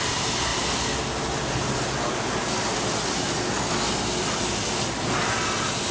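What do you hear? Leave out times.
Kent KGS-63WM1 surface grinder at work: the grinding wheel passes over small round parts on the chuck under coolant, making a steady hiss of wheel and coolant spray.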